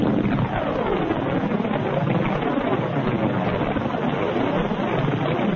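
Cassini spacecraft recording from inside Saturn's rings, converted into audible sound: a steady, dense drone of many overlapping tones sweeping up and down.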